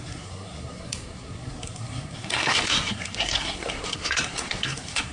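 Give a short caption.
A plastic spatula stirring raw shrimp salad in a mortar: scattered short wet squishes and scrapes.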